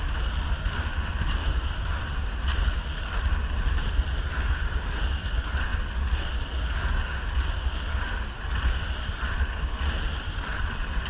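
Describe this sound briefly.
Inline skate wheels rolling over asphalt at speed, a steady low rumble.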